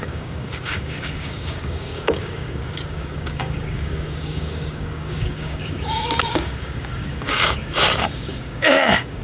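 A low steady hum, with a sharp click a little over one and a half seconds in, a short high call about six seconds in, and three short noisy bursts near the end, the last the loudest.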